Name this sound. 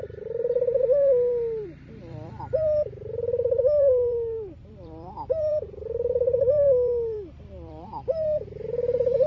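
dove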